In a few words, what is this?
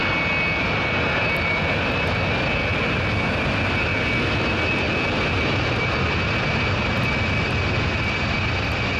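jet engine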